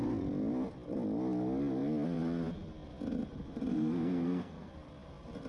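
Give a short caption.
KTM 125 two-stroke dirt bike engine heard on board, revving up and down again and again as the throttle is opened and closed. The pitch rises and falls with each burst.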